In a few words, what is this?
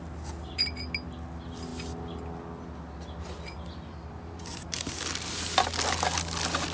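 metal parts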